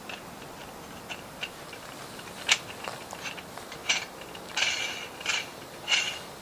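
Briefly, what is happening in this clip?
Irregular series of sharp metallic clicks and clinks, some with a brief ring.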